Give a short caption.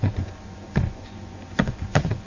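Computer keyboard typing in irregular bursts of key clicks with short pauses between them, over a steady low hum.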